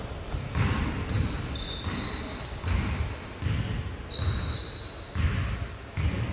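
Basketball bouncing repeatedly on an indoor court floor, with short high-pitched sneaker squeaks over it.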